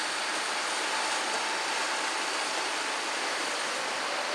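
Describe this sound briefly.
MAN heavy military truck running as it drives across a wet sand beach.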